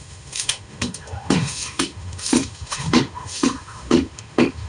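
Dry bamboo and brush cracking and snapping in a run of about nine sharp cracks, roughly two a second, growing louder toward the end.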